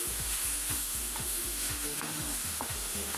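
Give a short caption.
Marinated chicken pieces sizzling in hot oil with onion and garlic in a stainless steel pot, stirred with a wooden spatula that knocks against the pot now and then.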